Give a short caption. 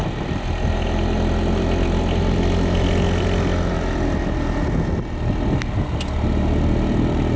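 Piaggio Beverly 300 scooter's single-cylinder engine running under way, its pitch rising and falling several times as the ride goes on.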